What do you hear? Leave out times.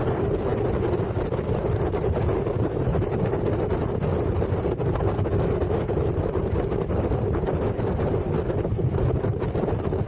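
Wind rushing over the microphone of a motorcycle cruising at steady speed, with a steady engine hum underneath.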